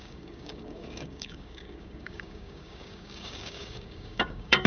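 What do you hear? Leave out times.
A wooden storage drawer slides open with a scraping rush and ends in a knock.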